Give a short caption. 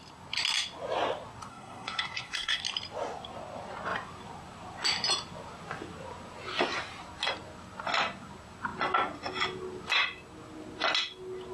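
Irregular metallic clinks and taps, a dozen or so, some with a brief ring: hand tools and loose engine parts being handled on a Honda GL1100 Gold Wing's cylinder head during teardown.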